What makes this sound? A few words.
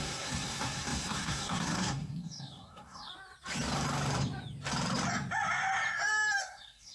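power drill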